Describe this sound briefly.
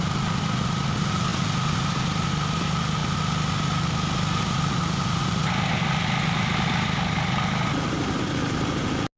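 Band saw running steadily while cutting wood, a constant machine noise with a high steady whine from the blade.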